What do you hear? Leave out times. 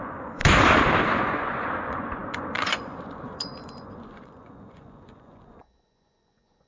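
M1 Garand semi-automatic rifle firing .30-06 rounds.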